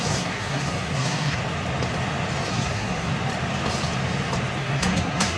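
Mustard seeds, chana dal and urad dal frying in hot oil in a steel kadai, a steady sizzle as the dals turn brown for the tempering. A steady low hum runs underneath, and a few sharp clicks come near the end.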